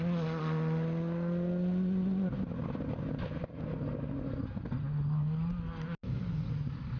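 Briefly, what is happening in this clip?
Skoda Fabia R5 rally car's 1.6-litre turbocharged four-cylinder engine revving hard at speed on a rally stage, its pitch rising and falling with gear changes and corners.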